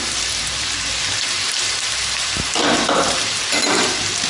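Hot mustard oil sizzling steadily in a steel kadai under chunks of fried pumpkin and potato. A few short, louder hissing rushes come about two and a half and three and a half seconds in, while turmeric powder is tipped in.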